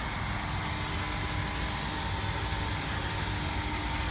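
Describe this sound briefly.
Steady machine noise: a constant low rumble and hiss with a few faint steady hum tones, like a motor or engine running without pause.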